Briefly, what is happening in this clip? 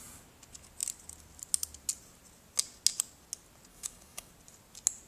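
Steel tweezers and fingers clicking and tapping against the small circuit board and plastic frame of an opened Cat S60 phone as the board is worked into place: scattered light, irregular clicks.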